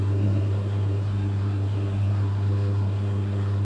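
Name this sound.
drain pump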